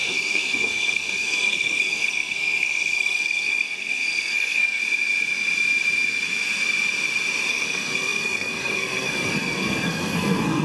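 Dassault Rafale's twin M88 turbofans whining steadily at taxi power, one strong high whine with fainter overtones over a rushing exhaust noise. The exhaust rumble swells near the end as the jet passes close.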